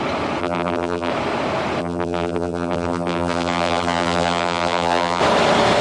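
Steady rumble of idling emergency vehicles, growing louder about four and a half seconds in, with a faint steady hum rising out of it near the end.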